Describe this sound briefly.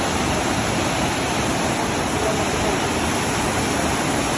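Mountain stream rushing over boulders in shallow rapids: a steady, full roar of running water.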